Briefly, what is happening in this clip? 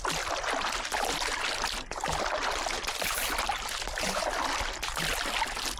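River water rushing and splashing steadily around a boat on the current, with a low rumble underneath.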